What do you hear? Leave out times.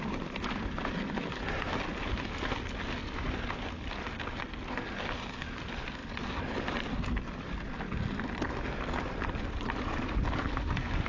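Motobecane HAL Boost Eagle mountain bike rolling along rocky single track: a steady crunching rush of tyres on dirt and stones, dotted with many small clicks and rattles from the bike.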